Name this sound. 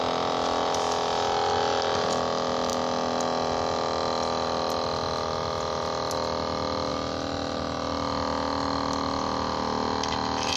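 sprayer pump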